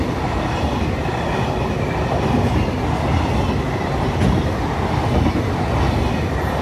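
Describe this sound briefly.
Freight train hauled by a JR Freight EF210 electric locomotive passing close by at speed.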